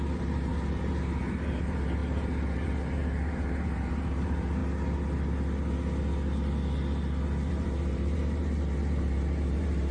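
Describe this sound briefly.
Light sport aircraft's Rotax piston engine and propeller droning steadily at climb power just after take-off, heard from inside the cockpit.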